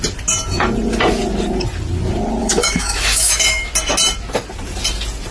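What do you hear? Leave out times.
Metal spoons and forks clinking and scraping against ceramic plates and bowls while eating, in irregular sharp clicks.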